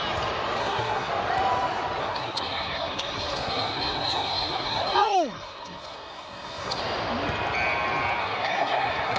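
Indoor basketball game: a ball dribbling on a hardwood court amid the voices of players and spectators, echoing in a large hall. The sound drops suddenly a little past halfway and builds back about a second later.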